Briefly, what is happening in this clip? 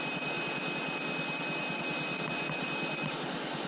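Multimeter continuity beeper sounding while its probes touch the rails of an old Atlas code 80 N scale turnout.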